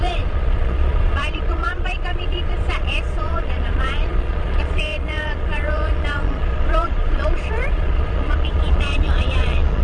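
Indistinct talking over the steady low rumble of a truck engine running.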